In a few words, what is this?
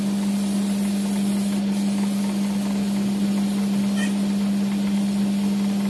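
lathe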